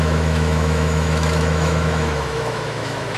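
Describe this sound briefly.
Heavy diesel earthmoving machinery running.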